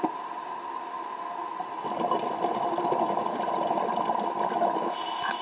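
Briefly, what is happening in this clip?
Underwater ambience picked up through a camera housing.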